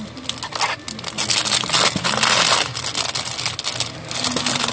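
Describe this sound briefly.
Clear plastic wrapping and bubble wrap crinkling and crackling in irregular bursts as they are handled, with knocks from a cardboard box.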